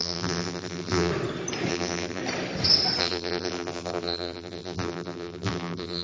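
Basketballs bouncing on a hard indoor court: a handful of separate, irregularly spaced thuds in a large hall.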